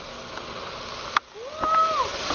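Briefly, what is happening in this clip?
Longboard wheels rolling and sliding on asphalt under a rough hiss of wind on a moving camera's microphone.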